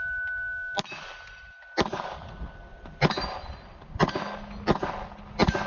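Glock 19 Gen 5 9mm pistol fired six times at a steady, unhurried pace, about one shot a second, with steel plate targets ringing after the hits.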